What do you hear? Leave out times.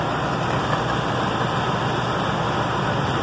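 Steady, unbroken rumble and hiss of heavy truck engines running, with water spray from fire hoses on a burning building.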